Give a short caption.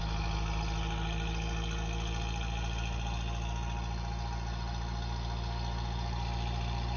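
Toyota SR5 pickup engine cold-started, heard at the tailpipe: a brief crank.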